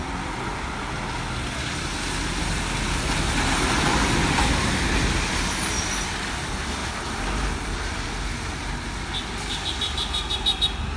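Private bus driving past close by and pulling away, its engine and tyres running over street traffic noise, loudest about four seconds in. Near the end comes a rapid run of high clicks.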